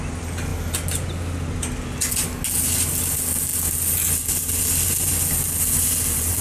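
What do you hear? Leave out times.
Sany crawler excavator's diesel engine running steadily, with a few sharp knocks.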